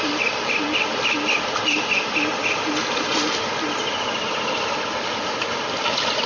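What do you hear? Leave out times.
A hooked rohu splashing at the surface now and then as it is played on a rod, over a steady rush of water. Trains of quick high chirps come and go throughout.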